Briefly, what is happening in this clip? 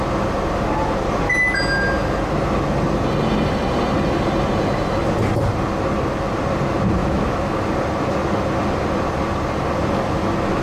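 Nippori-Toneri Liner rubber-tyred automated guideway train running along its guideway, heard inside the car as a steady rolling rumble with a motor hum.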